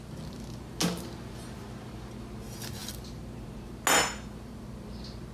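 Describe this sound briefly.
Metal kitchen utensils knocking against a stone molcajete and stone countertop: three sharp clinks.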